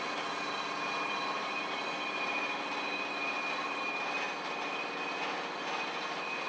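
Steel being cut hot, throwing a shower of sparks: a loud, steady hissing roar with faint steady high whines through it.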